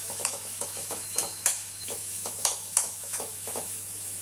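Steel spoon mashing boiled potatoes into tomato masala in a metal kadhai: irregular clinks and knocks of spoon on pan, about three a second.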